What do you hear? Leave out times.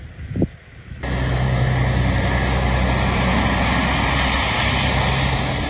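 Vehicle on a wet, slushy road: a steady hiss of tyres on water with a low engine hum.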